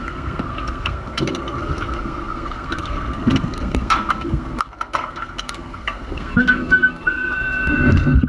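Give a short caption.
Underwater pool sound during an underwater hockey game: a steady hum with many clicks and knocks from sticks and puck on the pool floor, and some bubbling.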